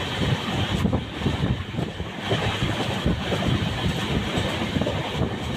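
Express passenger train running at speed, heard from aboard the coach: a steady rumble and clatter of wheels on the rails.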